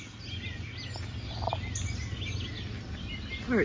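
Several songbirds chirping over a steady low background rumble.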